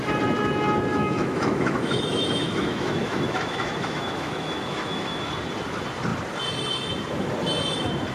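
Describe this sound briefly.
A pair of ALCO diesel locomotives approaching with a steady low engine rumble.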